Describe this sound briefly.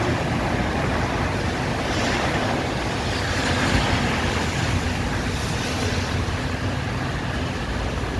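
Street traffic noise.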